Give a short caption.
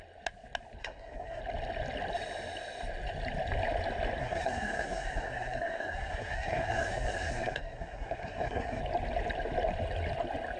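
Muffled underwater ambience as heard by a submerged camera: steady rushing and gurgling of water and air bubbles with a deep rumble.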